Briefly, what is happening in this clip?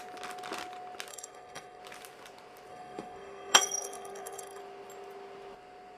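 Scattered clinks and knocks of a spatula against a stainless steel mixing bowl, with a plastic piping bag rustling as meringue is spooned in; the sharpest clink.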